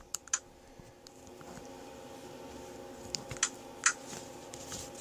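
A few sharp clicks and taps as small tools and a tiny motor are handled on a workbench, over a steady low hum.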